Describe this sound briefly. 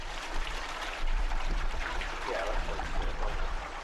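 Water pouring in a steady stream from a plastic jerrycan into a white plastic HDPE water tank.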